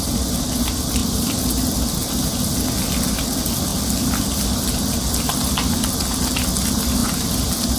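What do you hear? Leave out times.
Silicone whisk stirring a thick rouille paste in a glass bowl, with light irregular clicks and scrapes against the glass, as olive oil is whisked in a little at a time to emulsify the sauce.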